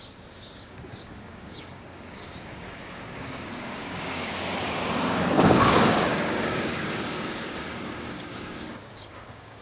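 A vehicle passing by: a rushing sound that swells over about three seconds to a loud peak roughly five and a half seconds in, then fades away over the next three.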